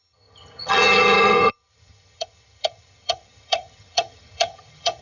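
A loud bell-like chime that swells up and cuts off abruptly, followed by a clock ticking steadily, about two ticks a second.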